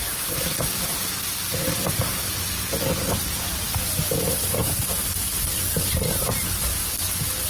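Salo (pork fat) frying in a pan: a steady low sizzle with scattered small pops and crackles.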